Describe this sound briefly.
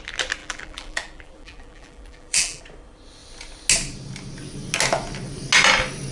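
Kitchen utensils and dishes clicking and tapping lightly.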